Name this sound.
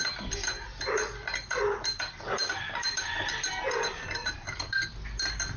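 gargling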